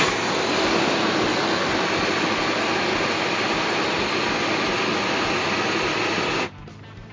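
Handheld gas torch burning with a steady hiss, its flame played against the underside of a frying pan to heat the pan. The flame cuts off suddenly nearly seven seconds in, and a brief burst follows just before the end.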